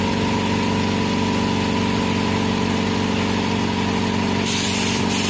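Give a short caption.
Gravity-feed spray gun hissing in short bursts as clear gloss coat is sprayed onto a metal panel, with brief breaks where the trigger is let off.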